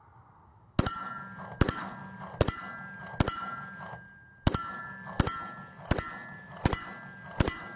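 Steady string of about ten 9mm Glock pistol shots, roughly one every three-quarters of a second with a slightly longer pause midway, starting about half a second in. Each shot is followed by the ringing of a steel target being hit.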